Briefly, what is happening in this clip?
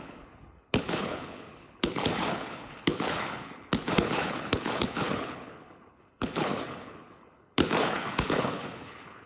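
Rifle gunfire from several shooters.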